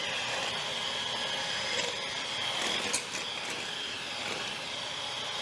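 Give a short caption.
Handheld electric mixer running steadily at high speed, a motor whine with its beaters whipping egg whites in a glass bowl for meringue, at the stage of beating them to foamy.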